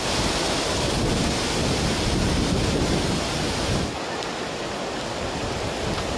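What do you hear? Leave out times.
Heavy rain over flooded streets.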